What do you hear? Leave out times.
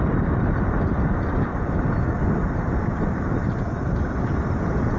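Riding noise on a small motorbike taxi in motion: wind rushing over the microphone with tyre and road noise, steady with slow swells and dips.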